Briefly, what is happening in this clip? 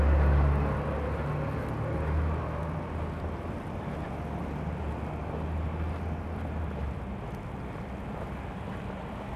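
Traffic on a snow-covered city street.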